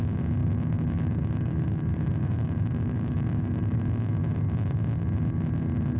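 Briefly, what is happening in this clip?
Cabin noise of a Boeing 737-800 at takeoff thrust from its CFM56-7B jet engines, heard through the cabin over the wing just after lift-off and into the initial climb. It is a loud, steady rush with a low drone and a few steady humming tones.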